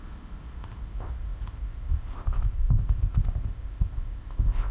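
Typing on a computer keyboard: a short run of keystrokes about halfway through, with a few lighter clicks before and a couple more near the end.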